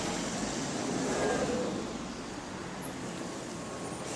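Alexander Dennis Enviro400 double-decker bus pulling in at the stop, its engine and radiator cooling fan running with a steady hum. The sound is loudest about one and a half seconds in as the bus draws alongside, then eases a little as it slows.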